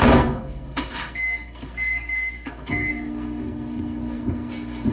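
Microwave oven being started: a loud thud and a knock, a run of short high keypad beeps, then a steady hum as it starts running about three seconds in.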